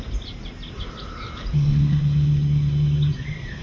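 Spinning reel whirring for about a second and a half as line runs off the spool during a cast, starting and stopping abruptly, with birds chirping.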